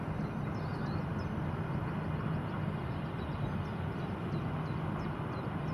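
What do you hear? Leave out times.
Steady low drone of a large container ship and its tug under way, even and unchanging throughout.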